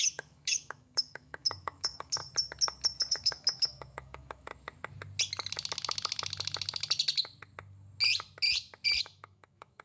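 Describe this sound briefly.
Lovebird calling: sharp high chirps.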